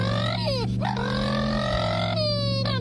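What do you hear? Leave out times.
A puppy howling in two long, slowly rising howls.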